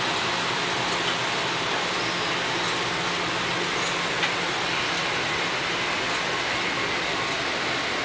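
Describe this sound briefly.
Metro-North electric multiple-unit commuter train passing close by: a steady, loud rush of steel wheels on rail and running gear.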